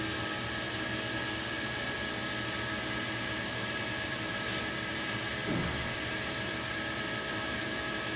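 CNC turning lathe running its program: a steady machine hum and whine from the spinning chuck and axis drives as the turning tool cuts corner radii on a metal workpiece. A brief falling whine sounds about five seconds in.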